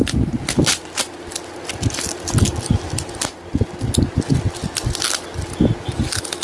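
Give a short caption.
Bubble wrap crinkling and crackling as it is handled and pulled open by hand, a rapid irregular run of sharp crackles.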